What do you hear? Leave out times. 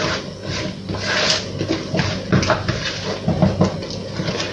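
Spatula stirring and scraping cake batter with dried fruit in a plastic mixing bowl: soft wet scrapes with a few sharp knocks against the bowl.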